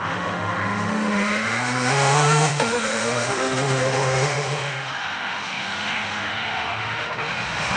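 Off-road rally cars' engines at speed on a dirt stage. One engine revs up, changes gear a little under three seconds in, and holds at high revs. A rougher-sounding engine takes over in the second half.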